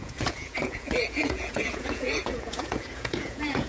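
Footsteps climbing steep outdoor steps, a steady tread of about three footfalls a second.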